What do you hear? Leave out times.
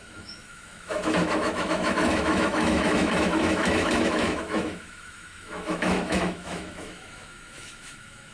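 Spice tempering (cumin, coriander and red chilli frying in oil) in a grill pan on a gas burner. Scattered clicks and knocks of spice containers and the pan give way to two stretches of rasping crackle as the spices are worked in the hot pan.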